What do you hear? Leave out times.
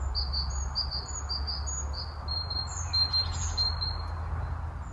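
Small songbirds singing short, quick, high chirping phrases, repeated again and again with brief gaps, over a steady low rumble.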